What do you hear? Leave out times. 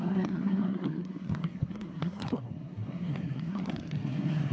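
Muffled underwater noise as heard by a submerged camera: a steady low rumble of moving water, with scattered sharp clicks and knocks throughout.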